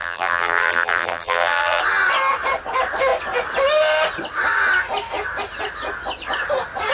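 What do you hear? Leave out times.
Mother hen clucking and squawking over and over in alarm as she defends her chicks from a crow. In the later part, thin high peeps of chicks join in.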